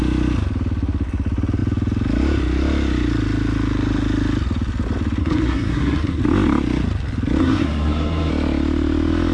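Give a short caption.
KTM 450 single-cylinder four-stroke motocross bike engine running and revving as it is ridden, its pitch repeatedly rising and falling.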